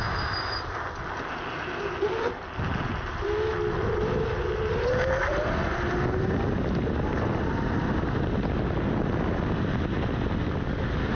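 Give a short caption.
Kugoo G-Booster electric scooter riding on a tarmac street: a steady rumble of tyre on road.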